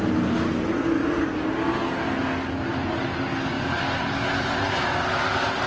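A pack of dirt-track Super Trucks racing, their engines running together as a steady drone with several overlapping engine notes that ease a little partway through.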